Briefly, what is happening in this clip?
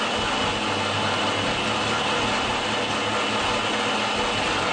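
Electric mixer grinder running at speed, its steel jar blending strawberries with milk and water into juice.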